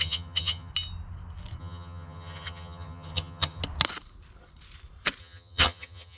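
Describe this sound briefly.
A small metal shovel digging a hole in woodland ground.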